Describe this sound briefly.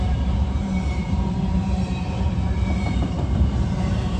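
Diesel freight train horn sounding a series of long chord blasts for a grade crossing.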